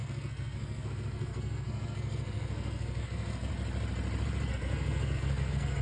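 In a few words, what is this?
motorcycle engine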